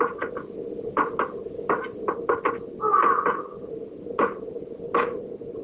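Crow's beak tapping and pecking at crushed food in a feeding dish: a quick, irregular run of faint taps, with a short scraping rustle about three seconds in, over a steady low hum.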